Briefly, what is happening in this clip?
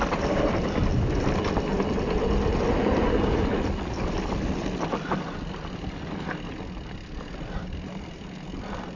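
Mountain bike descending a loose dirt and gravel trail: heavy wind rush on the microphone over tyres rolling on gravel, with frequent sharp rattles and clacks from the bike over bumps.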